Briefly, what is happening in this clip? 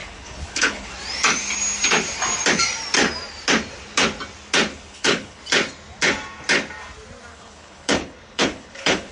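A handheld angle grinder runs with a steady harsh grinding noise as steel form-tie rods sticking out of a concrete wall are cut off.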